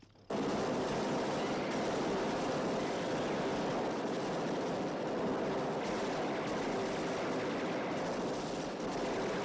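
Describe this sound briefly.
Film-soundtrack gunfire.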